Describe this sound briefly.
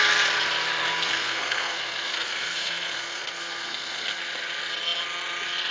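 Arctic Cat ZR 580 snowmobile's two-stroke engine running close by.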